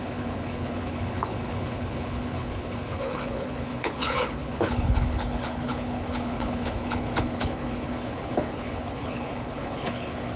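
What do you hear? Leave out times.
Chef's knife cutting and chopping on a wooden cutting board, through grilled corn kernels and green onions: scattered single knocks.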